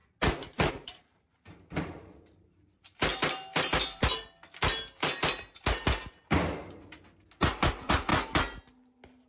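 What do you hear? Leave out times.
Strings of rapid gunshots from cowboy action firearms: a long gun fired in quick succession.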